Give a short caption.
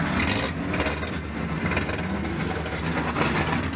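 1997 Ford Ranger's engine running and revving up and down repeatedly, heard from inside the cab, with frequent knocks and bangs of the truck's body on top.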